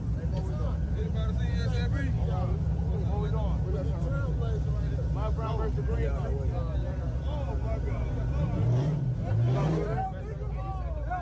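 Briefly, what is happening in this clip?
Crowd chatter over a steady low car-engine rumble.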